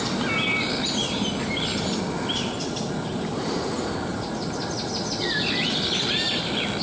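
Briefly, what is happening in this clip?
Birds chirping and calling faintly now and then over steady low outdoor background noise.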